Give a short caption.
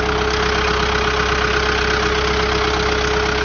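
Kubota M7060D tractor's diesel engine idling steadily.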